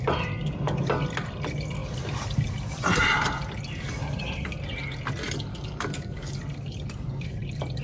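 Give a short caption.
Hydraulic oil dripping from the tractor's underside into a drain bucket in irregular single drips, with small metal clicks of a wrench on a hose fitting.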